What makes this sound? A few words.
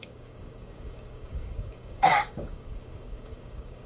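cough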